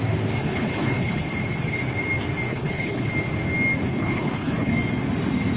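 Steady city road-traffic noise, a low rumble of passing vehicles with a thin high whine held throughout.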